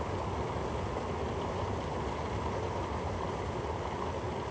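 Fountain water splashing and spraying in a steady rush.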